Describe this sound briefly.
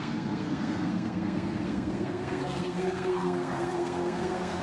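A pack of late model stock cars racing on an oval track, many V8 engines running together at speed. The combined engine note rises and falls in long sweeps as the field circles the track.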